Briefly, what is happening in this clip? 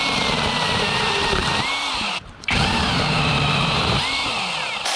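Small battery-powered mini chainsaw running in bursts, a high electric motor whine whose pitch sags as it cuts into a pine limb and rises again when it frees.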